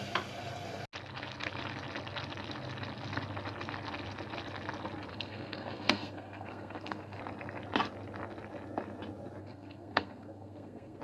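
Rice boiling in a pot of water, a dense steady crackle of bubbles, with a few sharper ticks about five and a half, seven and a half and nine and a half seconds in. The rice is being parboiled for dum biryani.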